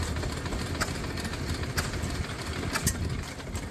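Vintage flywheel stationary engine running, a steady low throb with a sharp knock about once a second.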